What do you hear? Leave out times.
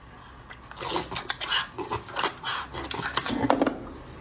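A metal spoon scraping and clinking against split roasted beef bones as bone marrow is scooped out, between wet chewing and slurping sounds of eating, in irregular short bursts.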